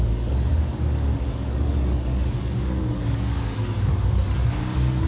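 A car engine running with a deep, steady low rumble.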